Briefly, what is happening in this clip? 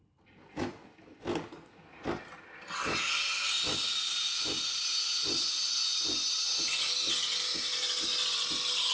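Nespresso Creatista Plus machine running: a few clicks.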